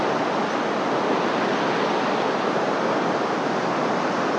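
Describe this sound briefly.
Pacific surf breaking on rocky shore: a steady wash of sea noise that swells slightly now and then.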